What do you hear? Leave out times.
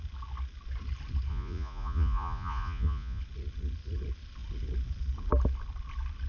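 Kayak paddling on calm water: soft splashes and drips from the paddle blades over a low, steady rumble on the microphone.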